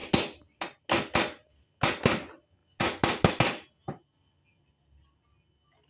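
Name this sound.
hammer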